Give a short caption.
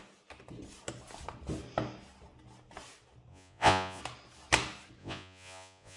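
Plastic bottom cover of a Lenovo IdeaPad 3 laptop being pressed down around its edges, its clips snapping into place: a string of irregular clicks and knocks.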